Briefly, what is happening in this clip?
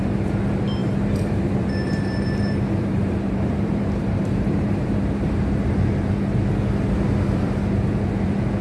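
A steady mechanical drone with a constant low hum, unchanging in level.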